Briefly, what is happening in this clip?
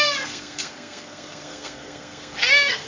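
Short-haired domestic cat meowing repeatedly.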